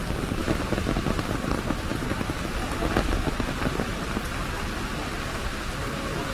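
Steady rain hitting an umbrella held overhead, a dense, even patter of raindrops.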